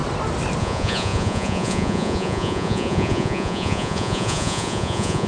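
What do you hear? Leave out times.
Outdoor ambience: small birds chirping faintly and often over a steady background hiss and low hum.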